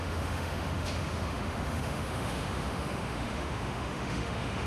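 Steady road traffic noise: engines and tyres of passing cars, with no single vehicle standing out.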